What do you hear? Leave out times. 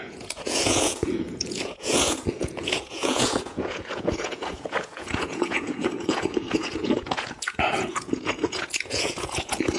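Close-up mouth sounds of a man eating ramyeon noodles: wet chewing and smacking throughout.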